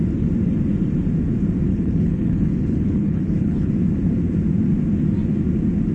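Steady low drone of an airliner's jet engines and rushing air, heard inside the passenger cabin as the plane climbs out after takeoff.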